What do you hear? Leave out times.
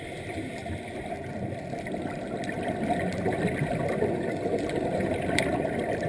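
Underwater scuba breathing through a regulator.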